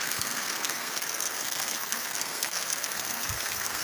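Heavy rain pouring steadily onto a muddy dirt yard and trees: an even hiss with scattered close drop ticks.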